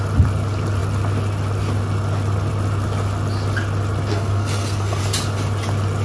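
Tomato sauce simmering in a pot on a gas stove: a steady soft bubbling hiss over a steady low hum, with a couple of faint clicks.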